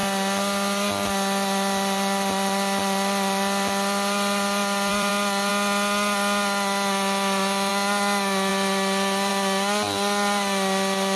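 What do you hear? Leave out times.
Echo CS-620P two-stroke chainsaw running at high steady revs, cutting wood.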